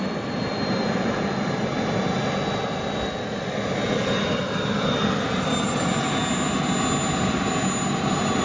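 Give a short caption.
Jetsmunt M210 model jet turbine in a 1/5-scale Dassault Rafale, running at low power on the ground as the jet taxis in. A steady high-pitched whine sits over a rushing exhaust noise, and the whine drifts slowly lower.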